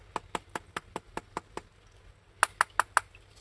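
Screwdriver tapping the metal body of a Honda NS250F carburetor: a run of light taps, about five a second, then four harder taps close together near the end. It is being tapped to free a float valve stuck open, which makes the carburetor overflow fuel.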